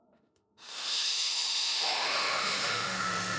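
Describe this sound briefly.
Parkside PSSSA 20 Li B2 cordless 20 V jigsaw/sabre saw cutting through a piece of metal.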